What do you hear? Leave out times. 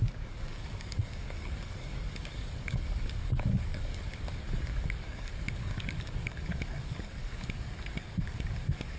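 Underwater sound picked up by a camera in a waterproof housing: a low, muffled rumble of moving water, with about a dozen sharp knocks and clicks scattered through it.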